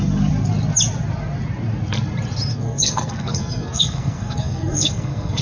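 Baby macaque crying in about five high-pitched squeals, each rising and then falling, roughly one a second: the distress cry of a hungry infant wanting its mother.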